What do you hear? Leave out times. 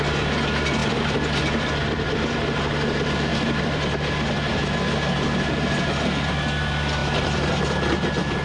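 Kubota BX23S subcompact tractor's three-cylinder diesel running steadily under load while a 60-inch land plane drags behind it, scraping and churning through loose gravel.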